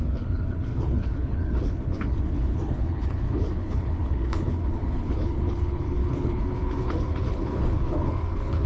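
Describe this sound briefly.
RandstadRail light-rail tram on the move.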